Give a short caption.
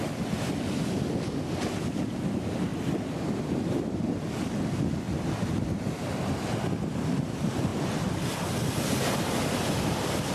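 Strong wind buffeting the microphone in gusts, over choppy river water washing and slapping.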